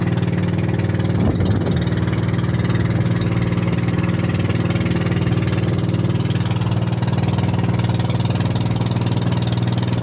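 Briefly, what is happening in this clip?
Engine of a motorized outrigger boat (bangka) running at a steady speed, a loud, even drone with the rush of wind and water over it.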